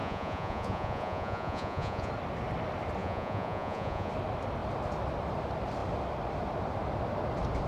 Aire de Bois d'Arsy, Autoroute du Nord, Remy, France - Ambience along the highway
Tech Note : Sony PCM-M10 internal microphones.
France métropolitaine, France, 12 August